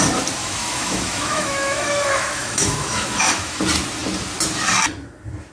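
Potato fries sizzling in hot oil in a steel kadai while a wire spider strainer and a slotted spoon scoop them out after their first frying, the metal clinking and scraping against the pan several times. The sizzling drops away suddenly near the end as the last fries are lifted clear of the oil.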